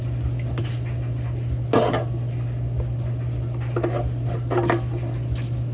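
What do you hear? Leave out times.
Aluminium soda can set down on a countertop by a long-handled reacher-grabber.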